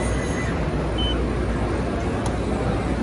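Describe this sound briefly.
Steady hall background din: indistinct crowd chatter over a constant low hum, with no clear strokes or impacts from the machine. A few faint short high beeps sound now and then.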